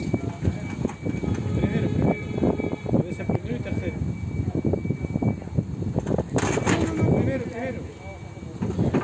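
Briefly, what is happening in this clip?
Electric reach truck at work.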